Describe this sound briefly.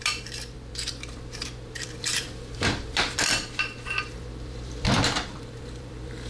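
Screwdrivers and picks clinking and scraping against a TH400-family transmission valve body and the steel pan under it, as the 1-2 shift valve is worked out of its bore: an irregular run of sharp metallic clicks.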